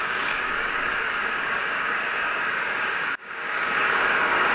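Fire Maple Fixed Star X2 gas canister stove burning at full flame, a steady loud hiss like a jet, under a pot of water that has come to the boil. The sound drops out for an instant about three and a half seconds in, then carries on slightly louder.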